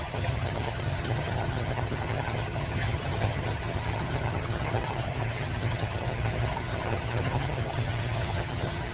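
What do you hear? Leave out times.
Freight train rolling past on the rails, a steady low rumble of the cars going by.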